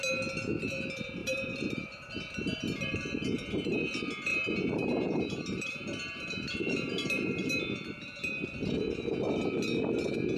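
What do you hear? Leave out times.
Cowbells on a herd of grazing cattle ringing and clanking irregularly, many bells at once, over low wind rumble on the microphone.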